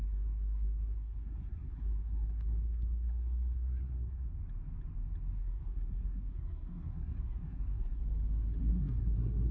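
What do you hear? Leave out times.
Car driving, heard from inside the cabin: a steady, heavy low rumble of engine and road noise.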